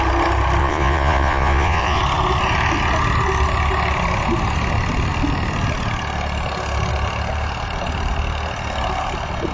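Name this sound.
tractor engine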